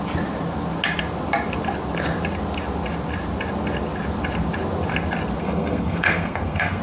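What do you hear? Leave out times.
Phillips screwdriver backing small screws out of a plastic housing: faint fine ticking as the screws turn, with a dozen or so light clicks of metal and plastic scattered through, over a steady low hum.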